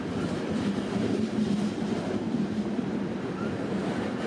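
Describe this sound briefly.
Freight cars of a long mixed freight train rolling slowly past at just above walking speed: a steady rumble of steel wheels on the rails, with scattered clicks.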